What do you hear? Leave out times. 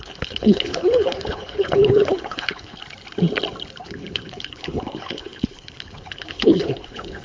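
Underwater water sound picked up by an action camera in its waterproof housing.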